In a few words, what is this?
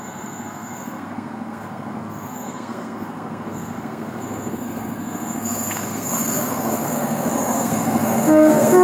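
train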